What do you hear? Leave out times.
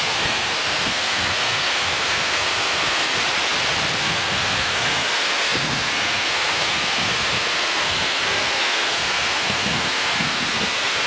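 Rio Grande whitewater rapids rushing in a steady hiss, with wind gusting on the microphone in uneven low rumbles.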